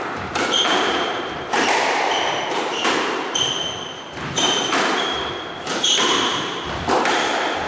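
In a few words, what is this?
squash ball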